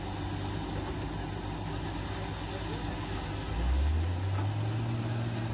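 Engine of a borewell drilling rig running steadily. About three and a half seconds in it speeds up to a higher, louder pitch and holds there.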